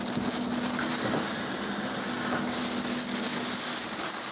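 Small electric air pump of a Storz & Bickel Volcano vaporizer running with a steady low hum, filling a large plastic roasting bag; the thin plastic rustles louder near the end as the bag is handled.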